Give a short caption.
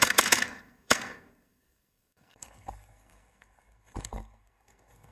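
Full-auto burst from an HPA airsoft M4 with a PolarStar Jack engine.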